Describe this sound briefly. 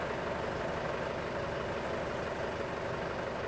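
The built-in printer of a Heshbon HD-410 diesel smoke opacity meter running steadily as it prints out the opacity test result, with a diesel car engine idling underneath.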